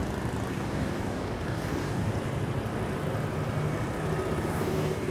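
Steady road traffic noise with a faint low engine hum.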